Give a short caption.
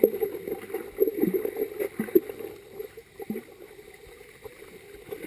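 Muffled water noise picked up by an action camera submerged in a swimming pool: irregular churning and gurgling.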